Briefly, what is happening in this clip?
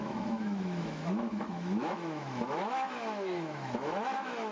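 Ferrari 458 Italia's naturally aspirated V8 being revved while parked: about ten quick throttle blips in a row, each sweeping up in pitch and falling back toward idle.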